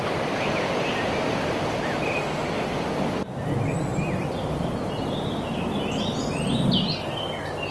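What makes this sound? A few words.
birds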